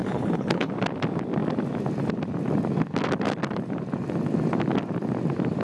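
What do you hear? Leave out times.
Wind buffeting a phone microphone while riding an e-bike at speed: a loud steady rush with frequent crackles.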